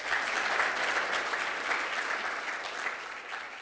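Audience applauding, swelling in quickly at the start and slowly dying down.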